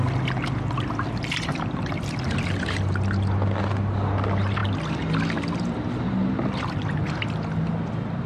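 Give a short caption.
Hands washing raw shrimp in a plastic basin of water: splashing and dripping as the shrimp are rubbed and lifted out.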